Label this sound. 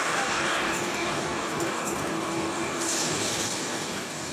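machinery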